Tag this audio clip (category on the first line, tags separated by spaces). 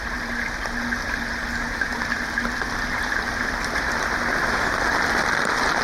Soundscapes > Nature
natural-soundscape phenological-recording modified-soundscape artistic-intervention raspberry-pi field-recording data-to-sound